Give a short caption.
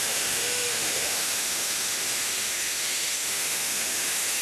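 Steam hissing steadily from the Garratt steam locomotive 6029, a constant high hiss with no exhaust beat.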